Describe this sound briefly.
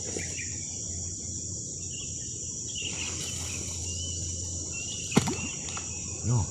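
Steady, high-pitched chorus of insects.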